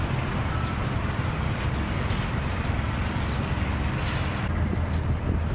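Railway station ambience: a steady low rumble and hum with faint scattered clicks.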